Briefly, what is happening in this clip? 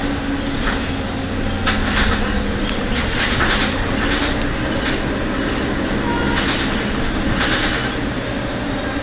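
Mercedes-Benz Citaro diesel city bus idling while stopped, a steady engine hum over a low rumble, with irregular clanks and knocks scattered through it.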